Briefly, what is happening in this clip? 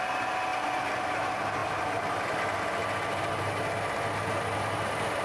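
A 1.5 HP Enco knee mill running at speed while a spinning aluminium tube is pressed against a clamped aluminium tube for friction welding. The result is a loud, steady rubbing noise with a few high tones over the motor.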